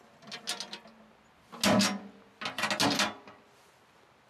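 Hinged steel lid of a trail register box swung shut. A lighter knock about half a second in, then a loud ringing metal clank about two seconds in and a second rattling clank about a second later.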